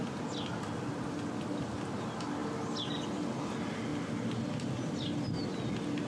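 A bird giving short, high chirps that fall in pitch, about one every second or two, over a steady low background hum.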